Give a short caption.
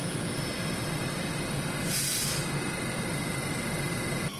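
Class 1442 Talent 2 electric multiple unit running.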